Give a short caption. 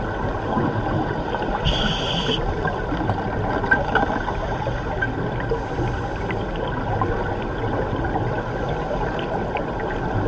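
Underwater ambience heard through a camera housing.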